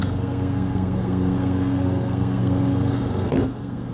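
A steady low hum, like a motor or appliance running, with a single sharp knock about three and a half seconds in. After the knock the hum briefly drops away.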